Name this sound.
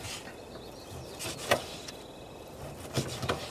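cutlery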